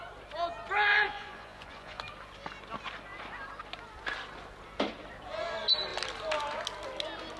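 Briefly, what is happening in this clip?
Field hockey players shouting during a penalty corner on an artificial-turf pitch.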